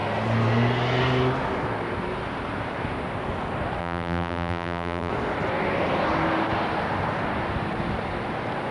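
Street traffic at an intersection: cars driving past, the noise swelling as each passes and fading again. A low engine note from a passing vehicle stands out for the first second and a half.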